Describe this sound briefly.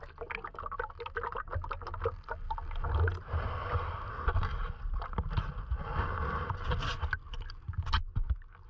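Shallow seawater lapping and sloshing close by, with a low wind rumble and scattered splashes and knocks.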